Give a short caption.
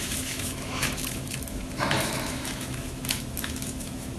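Tissue paper and crumpled aluminium foil being pressed and smoothed by hand.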